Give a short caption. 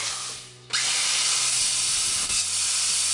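Plasma cutter gouging out a weld on a steel floor jack: a loud, steady hiss of the cutting arc and air jet.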